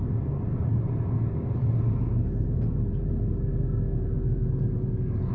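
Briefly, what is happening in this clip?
Scania truck heard from inside the cab while driving: steady diesel engine drone and road rumble. A thin whining tone rises a little.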